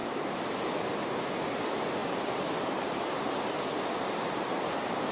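Steady, even noise of ocean surf mixed with wind.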